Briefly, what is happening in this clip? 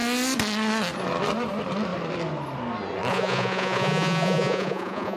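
Rally car engines revving hard, the pitch climbing and dropping back again and again through gear changes as the cars accelerate and brake.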